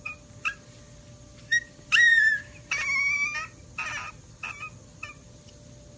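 Husky puppies whimpering and squeaking: a string of short, high-pitched cries, the loudest a falling whine about two seconds in, dying away after about five seconds.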